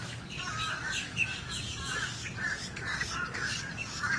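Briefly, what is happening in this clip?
Many birds calling at once: a dense, unbroken chorus of short repeated calls with no pause.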